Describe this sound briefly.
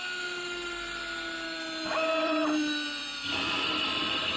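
CNC engraving router cutting small characters into a metal plate.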